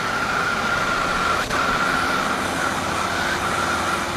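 Handheld gas torch lit with a click, then burning with a steady rushing hiss and a faint steady whistle as its flame plays into the perforated core of a dirt bike exhaust silencer.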